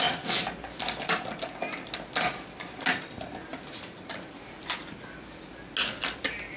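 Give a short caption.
Sharp, irregular metallic clicks and clacks from a hand-operated cigarette tube filling machine as its lever and slide are worked and empty filter tubes are handled, about ten in all.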